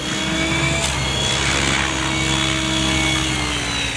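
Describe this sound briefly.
RC helicopter's motor and rotors running in flight, a steady whine with several tones and a high gear whine.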